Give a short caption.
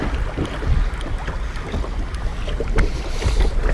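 Choppy lake waves slapping irregularly against the side of a fishing boat, with wind buffeting the microphone in a low rumble.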